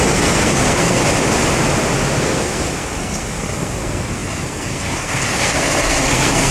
Soundscapes > Nature
250730 055349 PH Ocean waves at White Beach
Ocean waves at White Beach, Puerto Galera (binaural, please use headset for 3D effects). I made this recording in the morning, from the terrace of an hotel located at White Beach, a beautiful sand beach in the surroundings of Puerto Galera (Oriental Mindoro, Philippines). Recorded in July 2025 with a Zoom H5studio and Ohrwurm 3D binaural microphones. Fade in/out and high pass filter at 60Hz -6dB/oct applied in Audacity. (If you want to use this sound as a mono audio file, you may have to delete one channel to avoid phase issues).
splashing, surfing, splash, binaural, field-recording, morning, ambience, Pacific, Philippines, atmosphere, ocean, Puerto-Galera, sand, soundscape, beach, white-noise, surf, sea-waves, waves, sea, shore, relaxing, wave, coast, nature